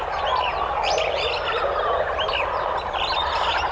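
Outdoor ambience of many small birds chirping and whistling at once: a dense chorus of short rising and falling calls over a steady low background.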